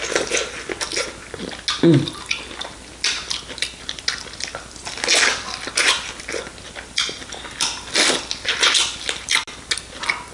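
Close-up eating sounds: teeth biting kernels off a sauce-coated corn on the cob and chewing, with irregular crunches and wet mouth smacks.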